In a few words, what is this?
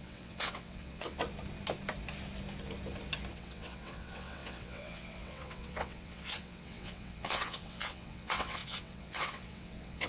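wrench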